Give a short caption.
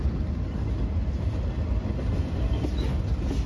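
Freight cars rolling past close by: a loud, steady rumble of steel wheels on the rails.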